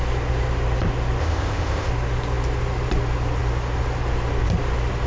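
Baseball trading cards being thumbed through by hand, with three sharp single clicks as cards snap off the stack, over a low steady hum.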